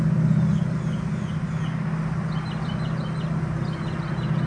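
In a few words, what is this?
motor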